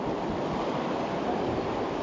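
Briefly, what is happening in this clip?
Surf washing over a rocky shore shelf: a steady rush of breaking water with no distinct splashes.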